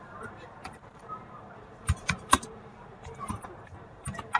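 Typing on a computer keyboard: short clusters of sharp key clicks, a few strokes at a time. They come about two seconds in, again about three and a half seconds in, and near the end.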